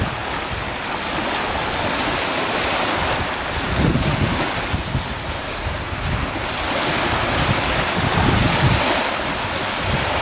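Strong wind buffeting the microphone in gusts, a low rumble swelling several times, over a steady hiss of wind-driven waves on choppy water.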